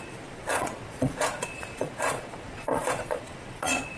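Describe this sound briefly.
Kitchen knife and cleaver slicing garlic cloves and lime leaves on a wooden end-grain chopping board.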